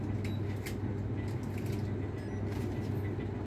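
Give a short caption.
Steady low electrical hum of a small shop's room tone, with faint rustling and light clicks scattered through it as goods and a plastic bag are handled at the counter.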